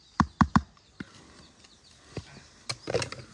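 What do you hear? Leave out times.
A spatula scraping and stirring in a plastic mixing bowl, folding crushed crumbs into a yellow cream mixture, with scattered clicks of the utensil against the bowl.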